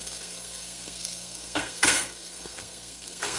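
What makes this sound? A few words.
sizzling onions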